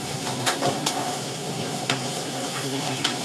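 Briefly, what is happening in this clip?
Food sizzling on a flat-top griddle in a steady hiss, with sharp clicks and scrapes of a metal spatula chopping and turning vegetables against the steel.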